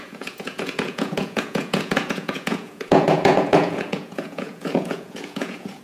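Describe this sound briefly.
Lemon halves twisted and pressed on a plastic hand citrus reamer.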